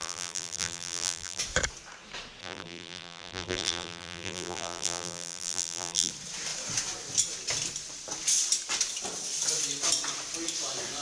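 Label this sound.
footsteps on rock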